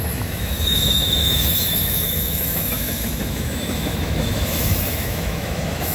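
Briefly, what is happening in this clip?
Norfolk Southern double-stack intermodal freight cars rolling past, their wheels rumbling steadily on the rails.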